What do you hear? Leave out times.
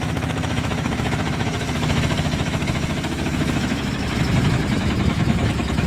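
A boat's inboard engine running steadily with a rapid, even chug, over the rush of wind and choppy sea.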